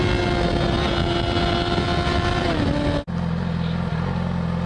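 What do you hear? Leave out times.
A 2010 Yamaha YZF-R6's inline-four through an Akrapovic megaphone exhaust accelerating hard.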